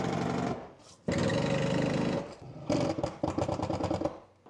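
Small electric motor of a cordless power tool running in three short bursts of about a second each, each with an even, fast-pulsing whir.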